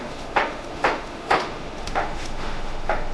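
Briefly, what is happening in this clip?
Irregular light knocks and clinks of eggplant chunks and minced meat being set and pressed by hand into a round steel tray, over a steady low hum.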